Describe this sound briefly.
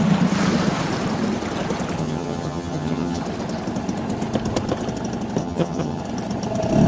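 Boat motor running, with a steady rushing noise over it.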